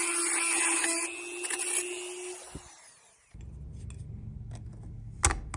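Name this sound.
rotary tool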